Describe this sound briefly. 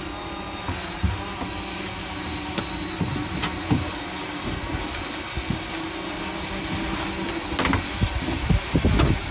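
A steady droning hum throughout.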